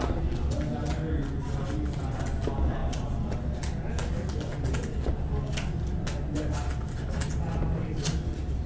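Trading cards and clear plastic card sleeves being handled close to the microphone: scattered light clicks and rustles over a steady low hum.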